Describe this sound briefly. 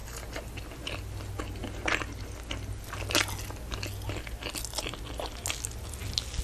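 Close-miked mouth sounds of eating soft bread: bites and chewing with irregular wet smacks and clicks, over a steady low hum.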